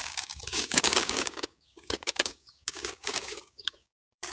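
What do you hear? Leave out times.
Scratchy, crackly rustling close to the microphone, coming in irregular bursts broken by short silent gaps.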